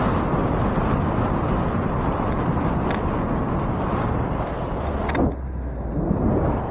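Steady road and wind noise on a moving bicycle in city traffic, with passing vehicles. A single sharp knock about five seconds in, after which the noise eases slightly.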